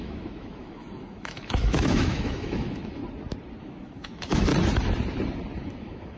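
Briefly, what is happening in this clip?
Aerial fireworks shells bursting in a steady sequence.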